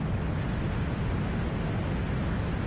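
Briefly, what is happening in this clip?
Steady rush of wind and water as a bass boat runs fast across the lake, with wind buffeting the microphone. The noise holds even throughout, without a clear engine note.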